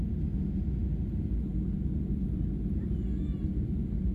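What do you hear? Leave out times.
Steady low rumble of a Boeing 737's engines and rolling gear heard from inside the cabin as the airliner taxis after landing.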